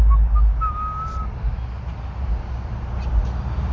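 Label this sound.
wind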